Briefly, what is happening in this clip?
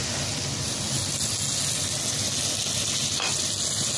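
Tomato, onion and pepper sauce sizzling in a clay tagine as a little water is added.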